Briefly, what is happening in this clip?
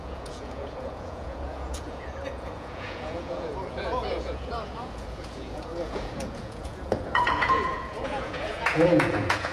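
Spectators talking among themselves in a covered bowling hall, a steady murmur of voices.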